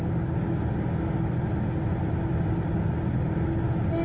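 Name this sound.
metro train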